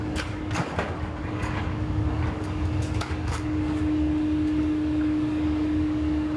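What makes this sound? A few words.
rolling mill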